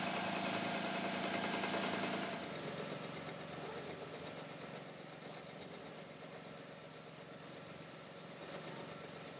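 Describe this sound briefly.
Metal lathe turning a rear axle shaft's flange with a cutting tool.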